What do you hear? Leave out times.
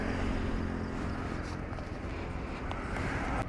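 Road traffic on a highway passing close by.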